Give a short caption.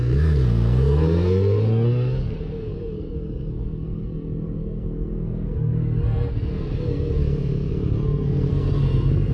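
Motorcycle engines running as the bikes circle a cone and pass close by again and again, the pitch rising and falling with each pass and each twist of the throttle, about five passes in all.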